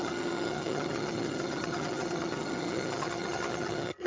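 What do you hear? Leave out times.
Forge running: a steady rush with a hum running through it. Before it, a short stretch of similar hiss breaks off into near silence.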